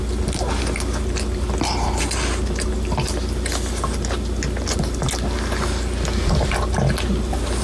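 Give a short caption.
Boston Terrier mother licking and chewing at her newborn puppies: irregular wet smacks and clicks, over a steady low hum.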